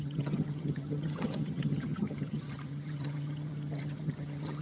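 Boat's outboard motor running steadily at trolling speed, a low even hum, with a few irregular knocks and splashes over the first couple of seconds.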